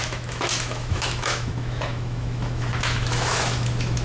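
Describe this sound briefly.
A Mylar food-storage bag filled with dry food crinkling and rattling as it is handled.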